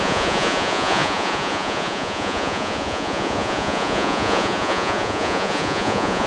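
Rough sea surf washing and breaking over a small sandy beach in a strong wind, with wind buffeting the microphone.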